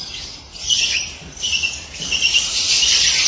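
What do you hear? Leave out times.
Outdoor ambience: a high insect-like hiss with a few short, high chirps, over a low rumble.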